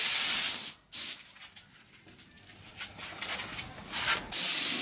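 Compressed-air paint spray gun with a cup underneath, hissing as its trigger is pulled to spray paint onto car body panels. It sprays for about a second and cuts off, gives a short blip, then starts spraying again near the end.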